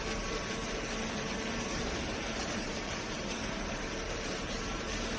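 Cardboard baling machine running: a steady mechanical drone with a low hum and two faint steady tones.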